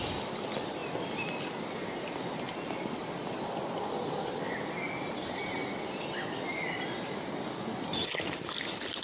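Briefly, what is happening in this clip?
Small dog crunching and chewing cucumber chunks from a bowl of water.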